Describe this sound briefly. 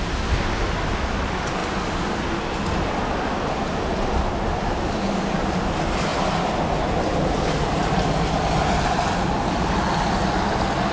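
Wet city-street ambience: a steady hiss of traffic on rain-soaked roads over a low wind rumble on the microphone.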